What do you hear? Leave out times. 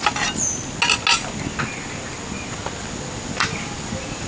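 A metal utensil clicking and scraping against a pan as rotis are turned and lifted off while dry-roasting. The sounds come as scattered short scrapes and clicks.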